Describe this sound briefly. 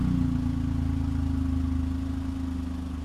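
Perodua Ativa's 1.0-litre three-cylinder turbo petrol engine started by push button: after a click, the starter cranks briefly.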